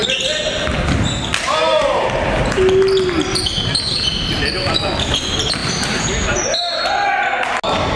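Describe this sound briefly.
A basketball being dribbled on a hardwood gym floor, with players' voices calling out in the big hall.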